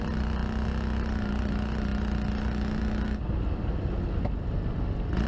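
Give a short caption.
Morgan Super Aero three-wheeler's V-twin engine running hard at racing speed, heard from the open cockpit with wind noise on the microphone.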